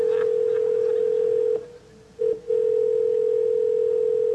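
Telephone line tone: one steady pitch that breaks off about two seconds in, returns for a short blip, then holds steady again until near the end, with a faint click at each break.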